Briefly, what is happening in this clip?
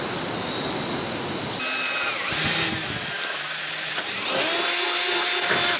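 Ridgid cordless drill running in spurts as it bores through the thin metal frame of a glazed lid, its whine changing pitch.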